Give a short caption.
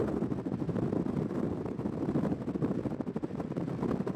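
Wind buffeting the microphone: a rough, low rumbling noise.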